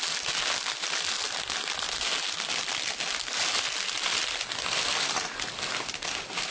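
Thin clear plastic parts bag crinkling continuously as hands work it and shake it, with small clicks of Lego pieces spilling out onto the table; the rustling stops near the end.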